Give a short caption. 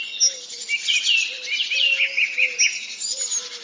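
Several songbirds singing at once, a dense mix of chirps, trills and warbles, with a lower, fainter string of short repeated notes underneath through much of it.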